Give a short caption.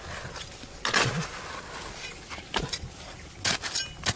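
Hand tools striking rock, a run of sharp, irregular clinks and knocks. A few come early.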